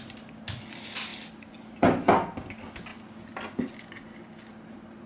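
Small hard knocks and clatter as a smartphone and repair tools are handled on a work table, the loudest about two seconds in, with a brief hiss about a second in and a faint steady hum underneath.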